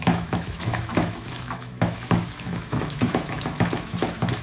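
A hand squishing and kneading wet raw chicken mince mixture in a bowl: repeated wet squelches, about four a second.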